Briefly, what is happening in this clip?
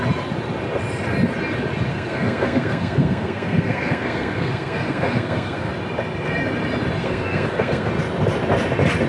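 LHB passenger coaches of an Indian Railways express rolling past: a steady rumble of steel wheels on rail with clickety-clack over the rail joints.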